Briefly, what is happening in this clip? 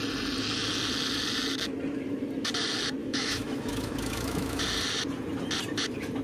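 Untuned FM static from a home theater amplifier board set to FM mode, playing loud through its speaker and subwoofer as a steady rushing hiss over a low hum.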